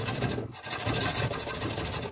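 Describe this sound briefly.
A steel cleaver blade held in a vise is rubbed with an abrasive by hand in fast back-and-forth strokes, a dense scraping sound. It comes in four spells.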